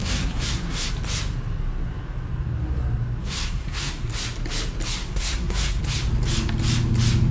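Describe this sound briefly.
Hands rubbing briskly through the hair and over the scalp in a head massage.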